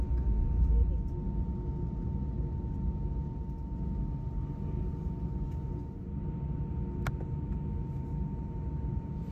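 Steady low rumble of a vehicle's running machinery with a constant whine above it, and a single sharp click about seven seconds in.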